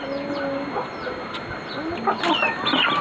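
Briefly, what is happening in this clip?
Chickens clucking and calling, with small birds chirping.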